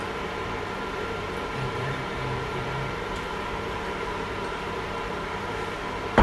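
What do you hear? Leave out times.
Induction cooktop running under a frying pan of heating olive oil: a steady, many-toned electrical hum and fan noise.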